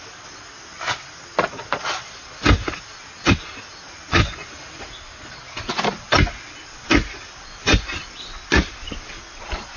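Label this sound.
digging tool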